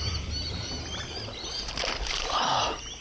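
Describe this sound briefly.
Birds chirping steadily in outdoor wetland ambience.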